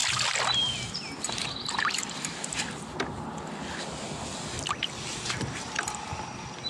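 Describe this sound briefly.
Handling noises and light knocks on a plastic fishing kayak, with water moving against the hull.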